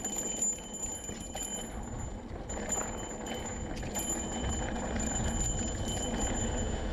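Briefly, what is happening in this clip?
Enduro mountain bike descending a loose, rocky dirt singletrack: tyres rolling and crunching over dirt and stones, with wind rumbling on the microphone.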